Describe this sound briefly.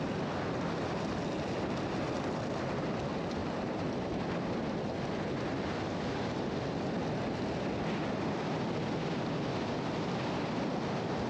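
Strong wind rushing and buffeting the microphone: a loud, steady roar of noise with no let-up.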